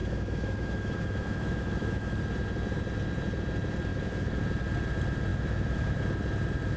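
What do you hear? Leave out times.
Steady, loud drone of a running vehicle engine with fast low pulsing and a constant high whine, unchanging throughout.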